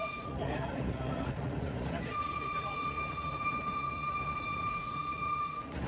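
Interurban trolley car's horn, worked by an overhead pull cord: a short toot, then one long steady blast from about two seconds in, sounded for a road grade crossing, over the low rumble of the car running on the rails.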